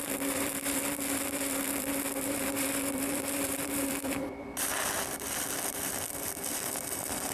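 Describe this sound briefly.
Stick-welding arc of a 1/8-inch 7018 electrode at 100 amps, crackling steadily as cap-pass beads are run on carbon steel pipe.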